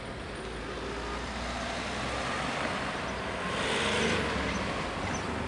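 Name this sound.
train and traffic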